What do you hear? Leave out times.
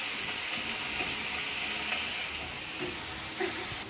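Chopped cabbage sizzling in hot oil in a steel kadai as it is stirred.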